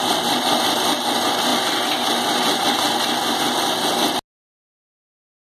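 Powered groundnut (peanut) stripping machine running steadily, its motor and spinning drum making a continuous mechanical noise. The sound cuts off abruptly about four and a half seconds in.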